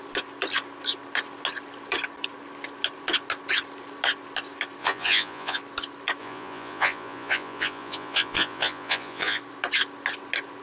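A cooking utensil tapping and scraping against a pan while stirring a thick green-plantain purée: irregular sharp clicks, a few a second, over a faint steady hum.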